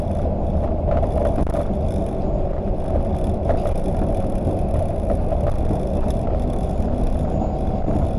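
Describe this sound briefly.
Volvo 8900LE city bus driving, its engine and road noise running steadily under a constant whine.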